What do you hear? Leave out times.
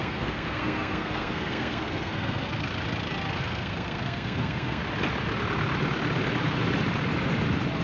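Traffic noise heard from a moving motorcycle: a steady mix of engine and road noise beside a queue of trucks in a traffic jam.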